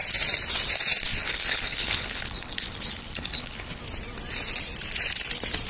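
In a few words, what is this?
leaf rustling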